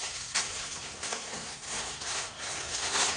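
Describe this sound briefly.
Plastic biscuit-packet wrapper crinkling and rustling as it is handled and opened, with short sharp crackles throughout.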